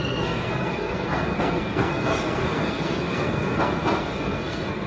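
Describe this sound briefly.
New York City subway J train pulling out and running past.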